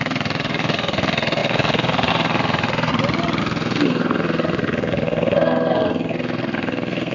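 A small engine running steadily at a constant speed, with faint voices in the background.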